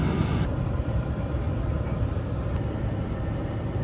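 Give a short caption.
Steady low engine and road rumble heard from inside a moving bus.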